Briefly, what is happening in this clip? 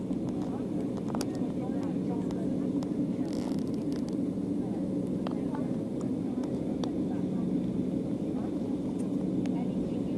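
Cabin noise inside an Embraer 195 airliner as it taxis: a steady hum of the idling turbofan engines and cabin air, with a few faint clicks.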